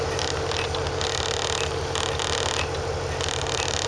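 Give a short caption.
Cummins ISB6.7 inline-six diesel of a transit bus running steadily at low revs, heard from inside the passenger cabin, with a steady whine over the even low engine beat.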